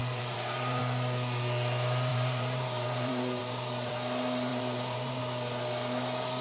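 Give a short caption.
Orbital sander with a dust-extraction hose running steadily, its pad sanding down cured body filler on a car door panel.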